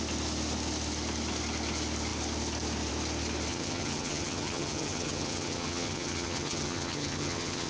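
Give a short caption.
Tractor-driven grain thresher running at work: a steady low drone under a continuous, even hiss and rattle of the crop going through the machine.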